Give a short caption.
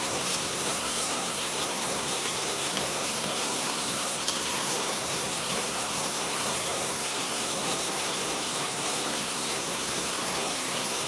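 Steady hiss of falling rain.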